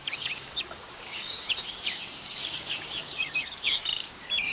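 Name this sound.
chirping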